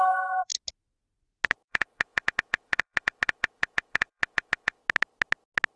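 Messaging app sounds: a short chime of a few steady tones as a message bubble pops in, then, about a second later, a long run of quick, irregular keyboard tap clicks as a message is typed letter by letter.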